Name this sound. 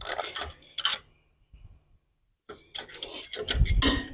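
hand tools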